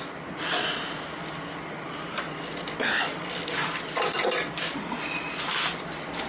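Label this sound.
wood lathe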